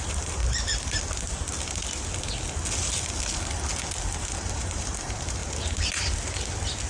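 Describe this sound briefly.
Miso-marinated fish fillet grilling on a wire net over charcoal in a shichirin.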